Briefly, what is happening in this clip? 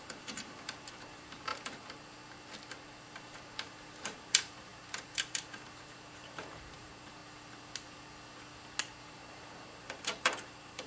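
Irregular small metal clicks and scrapes of a screwdriver driving the mounting screws of a 120 mm fan into the metal rear panel of a computer case.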